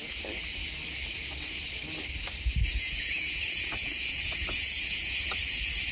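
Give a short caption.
A dense, steady chorus of cicadas singing, an unbroken high buzz.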